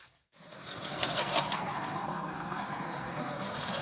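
Small handheld butane torch hissing steadily as it is passed over wet acrylic pour paint, which is usually done to pop air bubbles and bring up cells. The hiss starts suddenly about half a second in, after a moment of silence.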